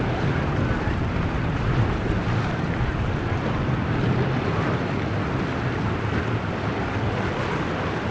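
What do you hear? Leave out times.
Breaking surf and churning white water with a boat's engine running underneath, and wind buffeting the microphone.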